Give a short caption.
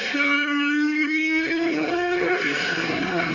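Bass guitar played with a slide: sustained notes that glide upward in pitch, four in a row.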